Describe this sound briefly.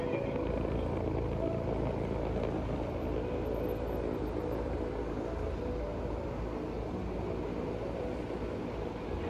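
Steady vehicle noise with indistinct voices.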